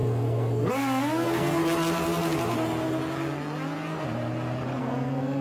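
A pickup truck and a sport motorcycle launching side by side from a standing start: engines held at steady revs, then about half a second in both take off hard. The engine pitch rises and steps with gear shifts as they pull away.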